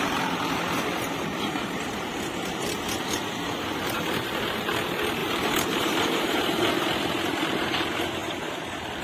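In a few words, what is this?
tractor engine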